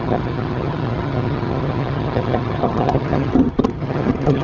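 Greased aluminium rear axle bearing carrier of a Honda 400EX being slid by hand into the swingarm housing: scattered metal clicks and a few sharper knocks start about two and a half seconds in as it goes home. A steady low hum runs underneath throughout.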